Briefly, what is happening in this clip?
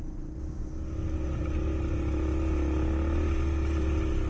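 Quad (ATV) engine running under way, heard from the machine itself, its revs climbing and dropping several times as the rider throttles along the rough track, with wind rumble on the microphone.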